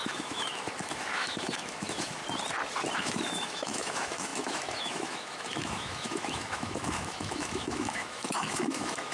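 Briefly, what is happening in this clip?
Hoofbeats of a horse cantering on an arena's sand footing: a running series of soft thuds and strikes.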